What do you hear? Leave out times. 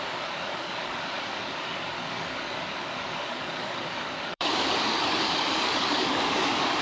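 Rushing water of a mountain stream and its small waterfall cascades, a steady dense roar.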